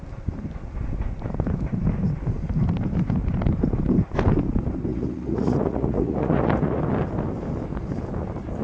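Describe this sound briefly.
Wind buffeting the microphone: a low, uneven rumble that rises and falls in gusts.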